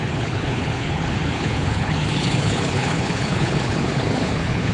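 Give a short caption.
Steady low rumble of background noise like street traffic.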